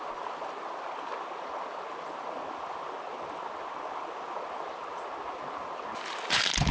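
River water rushing steadily over its bed. Near the end, a sudden loud burst of noise cuts in over it.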